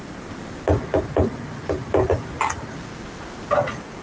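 A handful of irregular knocks and taps, about seven over three seconds, with the last two near the end.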